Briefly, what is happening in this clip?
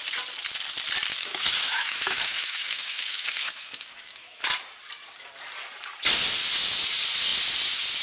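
Bheda fish (Gangetic leaffish) frying in hot oil in a metal karahi: a steady, loud sizzle with crackles and spatula scrapes.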